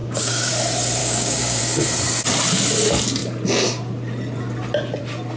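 Kitchen tap running in a steady stream for about three seconds, then shut off. A single sharp knock follows about four and a half seconds in.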